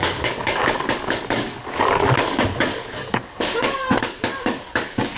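Paintball markers firing: an irregular string of sharp compressed-air pops, several a second, as players shoot back and forth.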